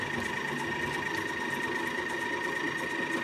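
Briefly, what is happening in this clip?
FM30C automatic-tool-change spindle on a 5-axis CNC machine, turning at 10,000 RPM and cutting metal: a loud steady whine with a fast fine rattle.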